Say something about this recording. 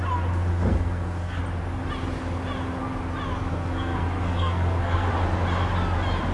Soundscapes > Urban
MS Seagulls City
A Mid-Side (M/S) recording from the city of Chalkis in Greece, featuring seagulls and some traffic noise. Microphones used: Sennheiser MKH-416-P48 (Side) Behringer B-2 PRO (Mid)